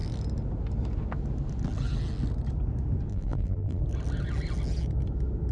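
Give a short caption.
Spinning reel being cranked while a hooked fish is fought in.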